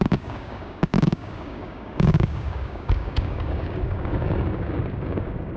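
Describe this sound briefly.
Lieto Carmine e Figli aerial firework shells bursting: about twenty loud bangs at irregular spacing.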